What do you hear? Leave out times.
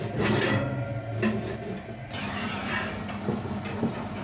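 Metal springform cake tin scraping and clanking on a wire oven rack as it is slid in, with several sharp metal-on-metal knocks.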